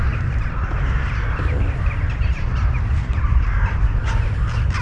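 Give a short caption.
Crows cawing repeatedly throughout, over a steady low rumble.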